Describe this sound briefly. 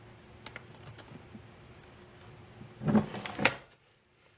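Glass-breaker point of a Sanrenmu 7056 folding knife drawn across a pane of window glass to score a line for breaking it.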